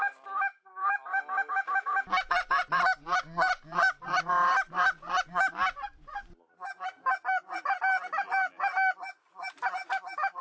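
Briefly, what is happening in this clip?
Canada geese honking, many short calls in quick succession, as a flock comes in to the decoys.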